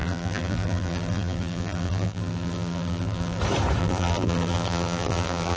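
Toyota 4Runner driving slowly over a rough dirt and stone forest track: a low, steady rumble of engine and tyres, with a few short crunches about four seconds in as the tyres go over rocks.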